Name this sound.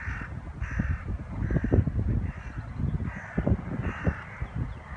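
crow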